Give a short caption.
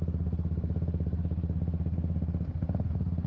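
Off-road engine running under way on a dirt trail, first from the Yamaha Raptor 700R quad's single-cylinder engine.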